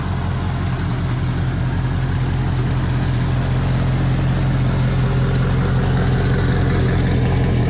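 Mustang circle-track race car's engine idling loudly and steadily through its side-exit exhaust, with an even pulsing beat.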